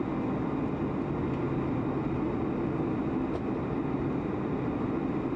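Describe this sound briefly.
Steady cabin noise of a Boeing 747-400 airliner in flight: an even, low rush of engine and airflow noise.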